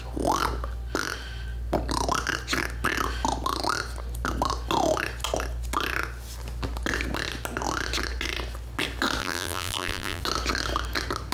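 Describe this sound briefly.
A person's voice making quick, short sounds that are not words, over a steady low hum.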